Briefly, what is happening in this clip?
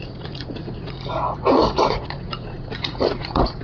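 Someone eating at a table: chewing, with scattered light clicks and knocks of chopsticks against porcelain bowls and a small dish.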